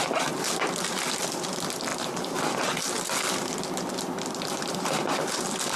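A kitchen knife slicing raw pork neck into thin strips on a plastic cutting board: irregular knife strokes through the meat and onto the board, mixed with the crinkle of a disposable plastic glove handling the meat.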